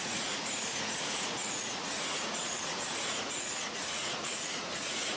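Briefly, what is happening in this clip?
Air pump blowing air through a hose into an inflatable vinyl wolf's leg chamber as it fills: a steady rushing hiss.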